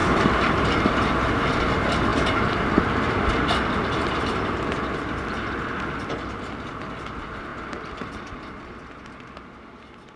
Leipzig-Halle Cargo Airport
cargo airport, Leipzig, Halle, military cargo flights, Background Listening Post
Schkeuditz, Germany, 11 August 2010